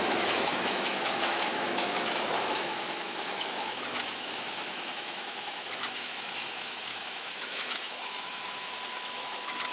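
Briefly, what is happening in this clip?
Steady hiss and running noise of LED die-bonding machines and the room's air, with scattered clicks from the machines.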